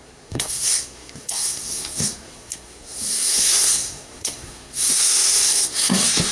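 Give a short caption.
Gravity-feed steam iron hissing out two bursts of steam.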